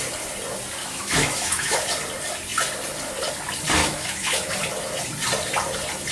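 Water running from a tap, with irregular splashes of water scooped up and splashed onto the face to rinse off after a straight-razor shave.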